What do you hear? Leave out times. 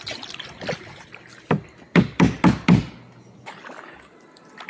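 Kayak paddle strokes splashing and dripping water at an irregular pace.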